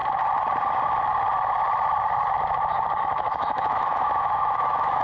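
Two-stroke engine of a 1980 Harley-Davidson golf cart running steadily, heard right at the muffler, shortly after being started on a shot of starting spray. It runs smoking heavily from the extra oil in its fuel mix.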